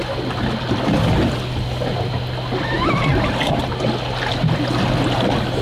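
Waves splashing and slapping against a boat's hull, over a steady low hum.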